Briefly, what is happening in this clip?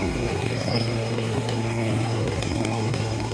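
Steady engine hum and road noise of a vehicle on the move, heard from inside it.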